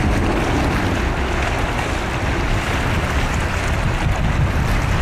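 Wind buffeting the microphone, an uneven low rumble, over a steady wash of open-water ambience.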